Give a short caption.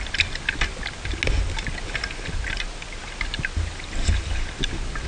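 Underwater breathing of a scuba diver.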